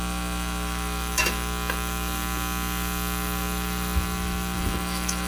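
Steady electrical mains hum with a stack of overtones, with a faint click near one and a half seconds in and a soft low knock later on.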